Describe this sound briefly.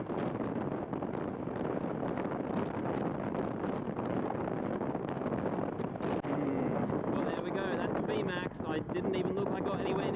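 A Honda Super Cub 110's small single-cylinder four-stroke engine held at full throttle, pulling the bike up toward its top speed of about 85 km/h, under heavy wind rushing over the microphone. Above 80 km/h the wind resistance is a bit much for it, and it struggles to go any faster.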